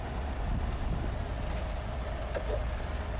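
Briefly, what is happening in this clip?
Steady low rumble of an idling truck engine.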